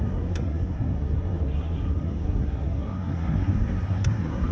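Car driving along a road: a steady low rumble of road and engine noise, with two short sharp clicks, one about half a second in and one near the end.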